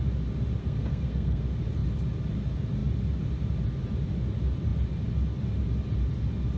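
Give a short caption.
Cabin noise inside an Embraer E-Jet airliner on its descent to land: a steady low rumble of engines and airflow, with a faint steady whine above it.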